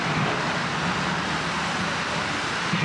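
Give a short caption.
Steady breeze through park trees and over fallen leaves, a continuous even rushing rustle, with a faint low hum underneath.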